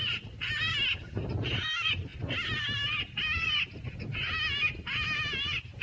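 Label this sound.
game call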